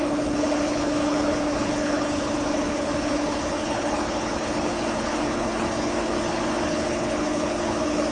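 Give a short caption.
A steady engine hum holding one pitch throughout, with no revving or impacts.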